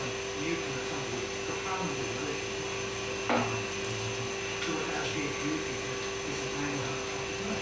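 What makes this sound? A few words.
hum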